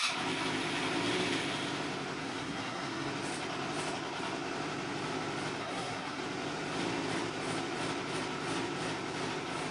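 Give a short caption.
Vintage Yamaha 250cc sportbike engine started.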